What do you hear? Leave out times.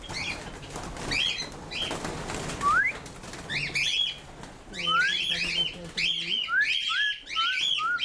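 A colony of cockatiels calling, with many short repeated chirps.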